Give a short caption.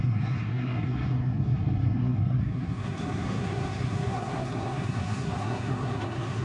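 WDG-6G (GE ES58ACmi) diesel-electric freight locomotive passing under load, its turbocharged 16-cylinder four-stroke engine giving a steady low drone.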